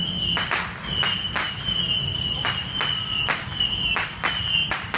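Fireworks and firecrackers going off in a string of sharp bangs and cracks, about two a second at uneven spacing, over a steady high-pitched tone.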